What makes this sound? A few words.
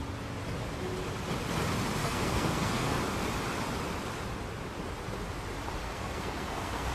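ocean waves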